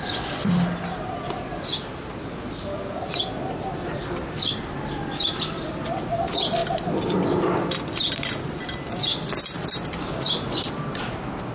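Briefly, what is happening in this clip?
Small birds chirping: short high chirps repeat again and again, with a lower wavering call coming and going underneath. A few light clinks of a metal spoon on a bowl stand out.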